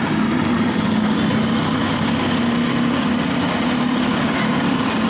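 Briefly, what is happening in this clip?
Cotton candy machine running steadily, its spinning head throwing out pink sugar floss as it is wound up; a constant mechanical drone with a low steady hum.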